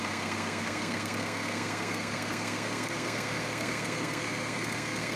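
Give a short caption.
Tractor engine running at a steady idle, a recorded engine sound laid over the toy footage.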